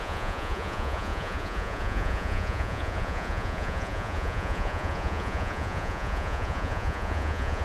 still poem, Drava, Slovenia - flux
Drava river, human voice, excavator on opposite riverbank
Starše, Slovenia, 5 October 2012